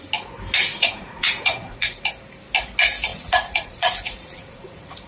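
Metal spoon stirring liquid in a glass jug, clinking against the glass at irregular intervals about a dozen times, with a brief swish of liquid about two and a half seconds in.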